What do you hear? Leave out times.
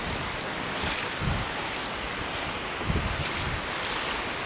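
Shallow surf washing in at the water's edge with a steady hiss. Gusts of wind buffet the microphone in irregular rumbles.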